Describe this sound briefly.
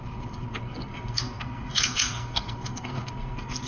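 Dungeness crab shell being cracked and picked apart by hand close to the microphone.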